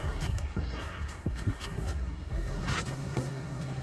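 Light rubbing and scattered soft knocks as a hand pushes on a rubber cargo mat. A low steady hum comes in a little past halfway.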